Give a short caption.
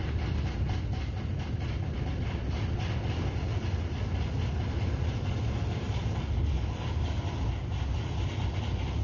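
Steady, loud low engine rumble with a rushing hiss over it.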